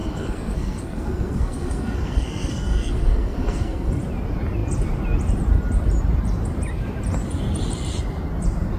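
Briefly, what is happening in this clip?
Open-air ambience: an uneven low rumble like wind on the microphone, with birds calling a few times.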